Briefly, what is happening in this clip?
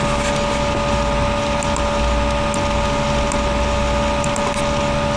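Scattered computer mouse clicks and keyboard key presses, a few at a time, over a steady background hum.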